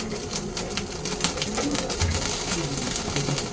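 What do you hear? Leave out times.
Irregular crackling and popping from a pan over a gas burner with flames flaring up from it: many sharp clicks over a soft hiss.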